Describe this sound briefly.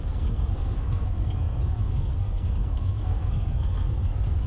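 Steady low rumble of wind and riding noise.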